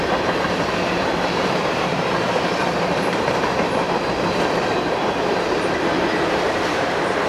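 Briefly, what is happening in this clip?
Freight cars of a CN freight train rolling past at close range: a steady, loud noise of steel wheels running on the rails.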